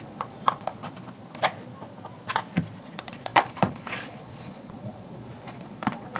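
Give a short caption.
Flat-blade screwdriver prying along the seam of a Dell laptop battery's plastic case: scattered sharp clicks and ticks of plastic on plastic as the clip locks are worked loose.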